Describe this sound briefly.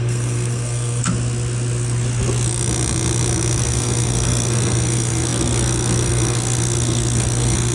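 Mr. Heater Big Maxx MHU50 gas unit heater running, its blower giving a steady low hum.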